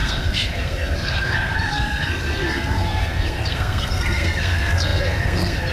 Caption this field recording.
Central square of the small village of Wadley in the desert. During Morning 10am. Recorded by an ORTF setup Schoeps CCM4 on a Sound Devices MixPre6. Sound Ref: MX-190607-001